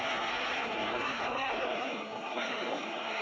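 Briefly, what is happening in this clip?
Jet engines of a Boeing 737 airliner landing.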